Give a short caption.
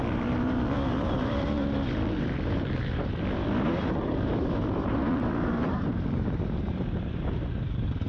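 Motorcycle engine running hard, its revs rising and falling over and over.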